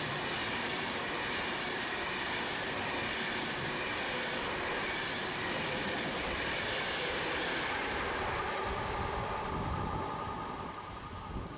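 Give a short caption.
Trains passing on a mainline railway: one train's sound fades away.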